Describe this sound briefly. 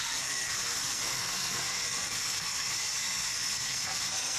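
Large wheeled sawmill band saw running continuously.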